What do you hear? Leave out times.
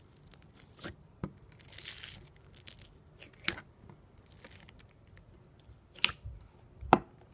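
Clear sequin-glitter slime in a plastic tub being poked and pressed with a finger, giving bursts of sticky crackling and several sharp pops and clicks.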